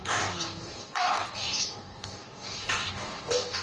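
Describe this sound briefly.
Handling sounds of a live mud crab: a few short, sharp scrapes and knocks spaced irregularly, with a wet quality.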